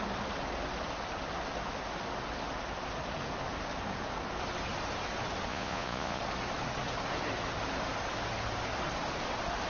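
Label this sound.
fountain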